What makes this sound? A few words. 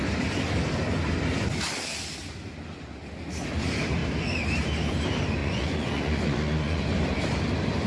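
freight train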